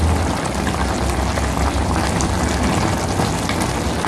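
Crab roast masala sizzling softly in the pan, with a couple of short clicks of a spatula against the pan near the end as it goes in to scoop the crab out.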